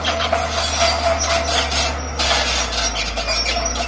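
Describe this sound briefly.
Crawler bulldozer's diesel engine running steadily under load as it pushes dirt and stone, with its steel tracks squealing and rattling.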